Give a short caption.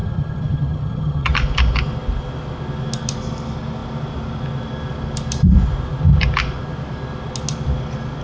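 Computer keyboard and mouse clicks, tapped on and off in short pairs and runs, with a few dull thumps.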